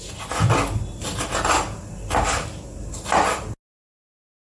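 Kitchen knife slicing yellow pepper on a cutting board: several separate, irregularly spaced knife strikes against the board, the last the sharpest. The sound then cuts off abruptly to dead silence.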